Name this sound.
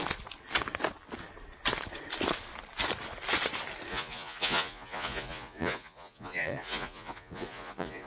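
footsteps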